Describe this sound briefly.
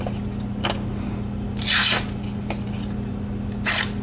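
The thin wharncliffe blade of an MRMR Designs Phantom folding knife slicing through printer paper.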